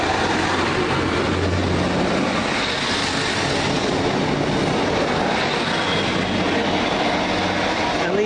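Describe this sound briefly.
Two coupled Class 153 diesel railcars pulling out and passing close by, their diesel engines running under power over the wheel and rail noise.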